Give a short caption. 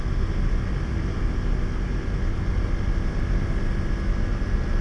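KTM Duke motorcycle running steadily at cruising speed, with wind rushing over the microphone.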